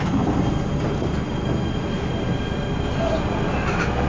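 MTR K-Train metro car heard from inside as it pulls out of an underground station: a steady low rumble with a thin electric whine from the traction equipment. Near the end a higher whine starts to rise in pitch as the train gathers speed.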